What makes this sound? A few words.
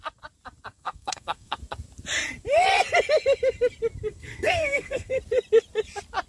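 laughter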